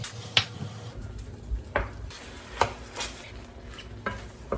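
Cubes of steak sizzling as they are sautéed in melted butter in a stainless steel skillet, with a spatula clicking and scraping against the pan about six times as the meat is stirred.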